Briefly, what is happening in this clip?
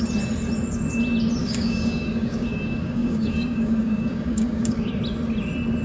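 Several birds chirping and singing, with a thin high note that comes and goes, over a steady low hum.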